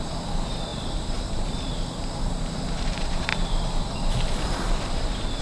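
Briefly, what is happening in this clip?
Insects droning steadily in a high, thin, even ring, with a few faint ticks and rustles.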